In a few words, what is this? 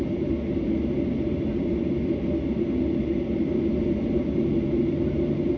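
jet engine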